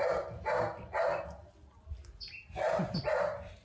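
Young beagle puppy barking in short sharp barks: three quick ones in the first second and a half, then two more about three seconds in, while being held on its back during a bath.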